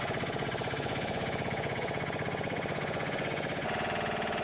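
A boat's engine running steadily, with a fast, even throb and a slight change in tone near the end.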